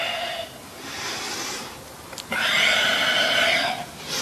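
A man's heavy, audible breathing under exertion during yoga push-up-style repetitions: two long, throaty breaths, each followed by a shorter, fainter one.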